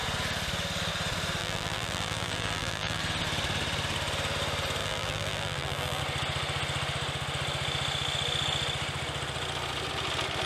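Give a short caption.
Garden tractor's small engine running steadily.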